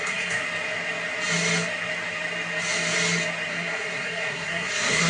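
Victor metal lathe running and turning a taper on a metal bar: a steady machine hum, with a short burst of hiss about every second and a half.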